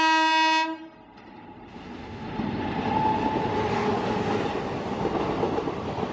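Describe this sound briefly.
Two blasts on an Indian Railways electric locomotive's horn.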